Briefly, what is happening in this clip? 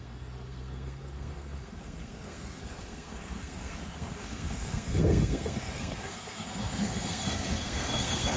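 Steam locomotive 5917 approaching and passing close beneath, its sound growing louder.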